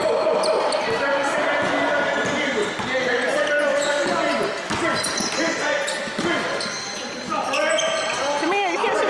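Basketball game play in a gym: a ball bouncing on the court and sneakers squeaking in short, high chirps as players cut and run, with players and spectators calling out, loudest near the end.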